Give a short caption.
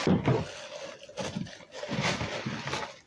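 Bubble wrap and cardboard boxes rustling as they are handled, in several spells.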